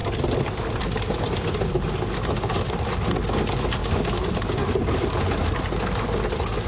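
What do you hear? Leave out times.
Continuous hiss and spatter of water splashing on the sea surface alongside a tuna fishing boat, over the low, steady running of the boat's engine.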